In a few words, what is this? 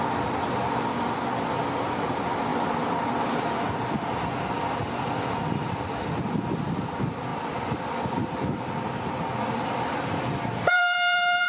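train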